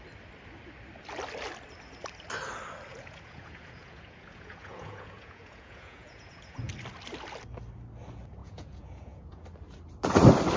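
River water lapping and gurgling close to the microphone, with a few brief louder sloshes. Near the end, loud splashing as a swimmer thrashes in the cold river water.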